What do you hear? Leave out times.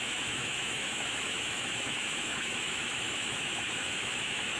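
Mountain stream cascading over rocks in small falls: a loud, steady rush of water.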